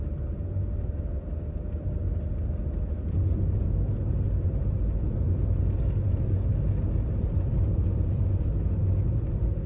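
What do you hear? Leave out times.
Toyota HiAce camper van driving at road speed.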